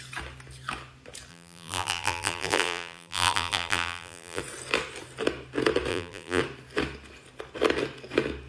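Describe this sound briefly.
Hard clear ice being bitten and chewed, a quick, continuous run of crunches and cracks.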